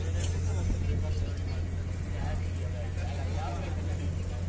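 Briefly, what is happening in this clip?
Ro-ro ferry's engine running with a steady low drone, with voices talking indistinctly over it.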